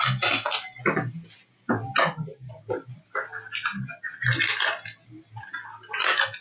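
Panini Chronicles trading card packs and cards being handled and opened: irregular crinkling, clicking and rustling of wrappers and card stock.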